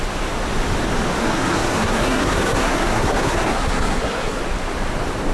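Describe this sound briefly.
Sound of ocean surf.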